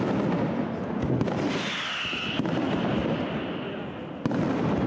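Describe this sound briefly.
Fireworks display: a dense, continuous barrage of bangs and crackle from bursting shells.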